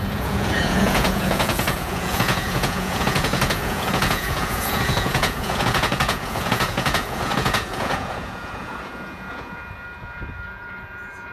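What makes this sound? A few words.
train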